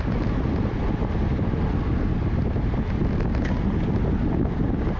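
Wind buffeting the microphone of a camera riding on a road bicycle at speed: a steady, dense rush of noise, heaviest in the low end.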